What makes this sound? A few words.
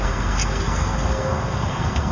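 bird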